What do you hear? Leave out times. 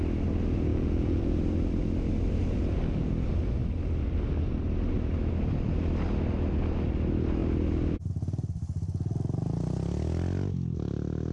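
Suzuki DR200's single-cylinder four-stroke engine running at a steady trail speed, heard from on the bike.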